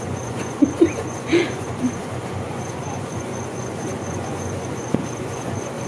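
A cricket chirping in a fast, even, high-pitched pulse, about six pulses a second, with a short break in the middle. About a second in there are two brief louder sounds, and a third follows half a second later.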